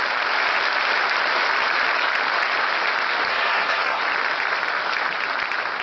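Audience applauding: dense, steady clapping that welcomes a performer onto the stage, easing slightly near the end.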